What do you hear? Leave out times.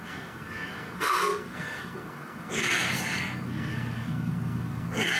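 A man breathing hard through a set of dumbbell hammer curls.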